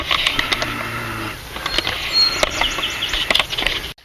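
Birds chirping and insects buzzing, mixed with many sharp clicks and knocks; it all cuts off suddenly near the end.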